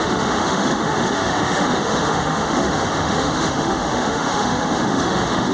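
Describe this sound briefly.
Open-sided tourist road train running along a cobblestone street: a steady mix of its engine and tyre noise on the cobbles, heard from the passenger carriage.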